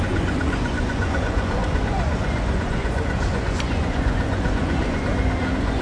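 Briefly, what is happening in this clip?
City street ambience.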